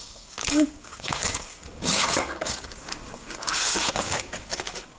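Cardboard and paper packaging of a new Kindle e-reader being handled and opened. A few sharp snaps and clicks are interspersed with soft rustling and sliding of paper.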